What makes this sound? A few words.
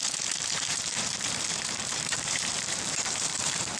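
frying food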